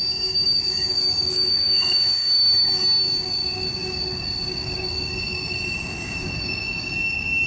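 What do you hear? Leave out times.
Loaded rock-train hopper cars rolling past close by, the steel wheels rumbling on the rails with a steady, high-pitched squeal in several pitches that drift and fade in and out.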